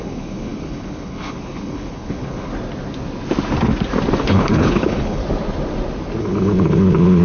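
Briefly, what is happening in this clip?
Wind buffeting the microphone, an uneven low rumble.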